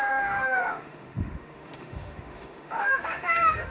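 A girl imitating a rooster's cock-a-doodle-doo with her voice: one crow trails off with a falling pitch about a second in, and a second crow begins near the end.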